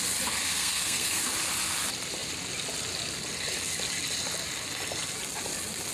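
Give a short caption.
Food sizzling on a hot metal griddle plate.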